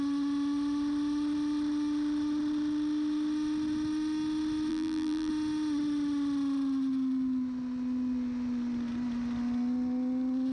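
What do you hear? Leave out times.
Yamaha R6 sport bike's inline-four engine running hard at high revs in third gear over heavy wind rush.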